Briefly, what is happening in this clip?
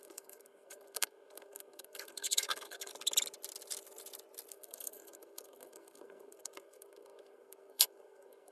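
Scattered light clicks and taps of laptop chassis parts being handled.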